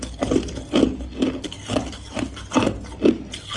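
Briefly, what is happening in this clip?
A thin sheet of hard ice, frozen in an ice-cube-tray mould, being bitten and chewed: a dense, continuous run of sharp crunches and crackles as the ice breaks between the teeth.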